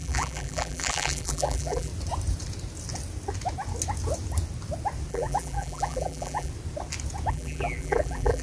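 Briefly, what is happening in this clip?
Spurfowl pecking seed off a wooden stump and a plastic bottle feeder: a steady run of small taps and pecks.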